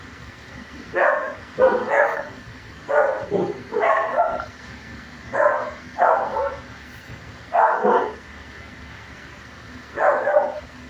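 Dog barking: short sharp barks, some single and some in quick runs of two or three, with pauses of a second or two between groups.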